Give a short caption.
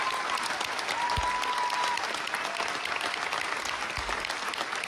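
An audience and cast applauding, with many sharp individual claps close by over a dense wash of clapping, gradually dying down.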